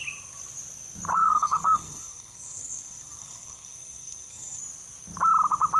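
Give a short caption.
Zebra dove (perkutut) calling.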